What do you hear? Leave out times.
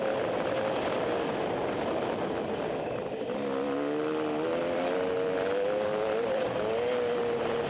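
Dirt bike engine running at riding speed, with wind noise over the microphone.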